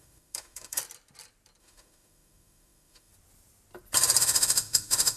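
Light metal clicks as a copper cable lug and the hydraulic crimper's dies are handled. Then, about three and a half seconds in, a loud, fast, even rattle for about a second, followed by two short bursts.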